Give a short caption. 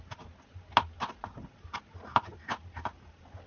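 Kitchen knife chopping tomatoes on a plastic cutting board.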